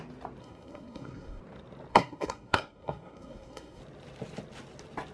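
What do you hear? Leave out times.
Scattered small clicks and taps of hands pushing enamel pins into the front panels of cardboard storage bins and handling the cardboard.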